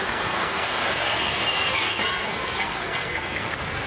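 Two-car tram passing close by, a steady rumble of its wheels and running gear on the rails, mixed with street traffic noise.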